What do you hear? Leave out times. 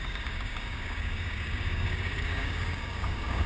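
Motorcycle riding under way, its engine note rising and falling, under heavy wind rumble on the bike-mounted camera's microphone.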